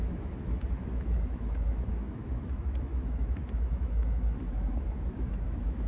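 Steady low outdoor rumble of street ambience, heard while walking along a residential street, with a few faint ticks.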